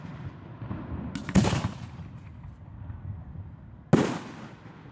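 Aerial fireworks shells bursting overhead: two loud booms, the first about one and a half seconds in and the second about four seconds in. Each fades out over a second or so.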